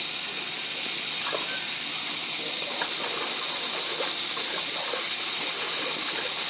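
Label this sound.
hiss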